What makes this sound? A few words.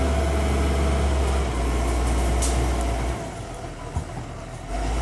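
excavator engine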